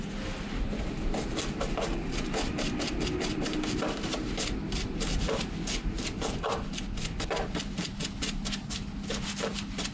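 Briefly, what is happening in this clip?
A thin metal blade scraping and prying between a football boot's upper and its glued-on studded soleplate, an irregular run of rasping scrapes and small clicks as the old sole is worked loose.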